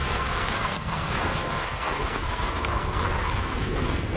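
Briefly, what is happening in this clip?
Wind rushing and buffeting over the microphone during a fast downhill run on snow, with edges scraping over chopped-up, uneven snow.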